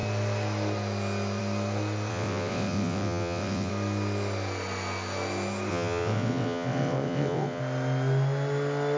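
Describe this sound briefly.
Einhell TE-OS 2520 E electric orbital sheet sander running on speed setting 3 with 60-grit paper, sanding a painted wooden panel; really loud, a steady motor hum with a buzzing edge.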